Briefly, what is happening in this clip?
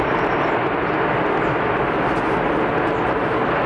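Large rockslide coming down a mountainside: a steady, heavy rumble of rock and debris crashing and sliding.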